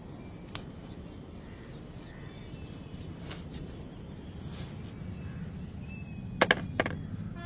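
Small green eggplants dropped into a plastic tray, landing with two sharp knocks in quick succession near the end. Faint bird chirps can be heard in the background.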